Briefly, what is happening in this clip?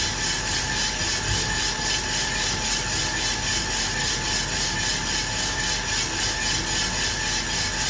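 Aillio Bullet R1 V2 coffee roaster running steadily mid-roast, beans tumbling in the turning drum, with a fine, even pulse.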